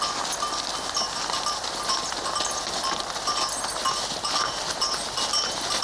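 A herd of cows walking on a gravel track: hooves clopping and crunching on stones, with cowbells clanking irregularly.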